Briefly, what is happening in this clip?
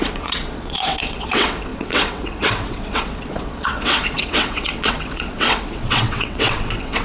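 A person chewing and biting food close to the microphone, with many short crisp crunches and wet mouth clicks scattered irregularly.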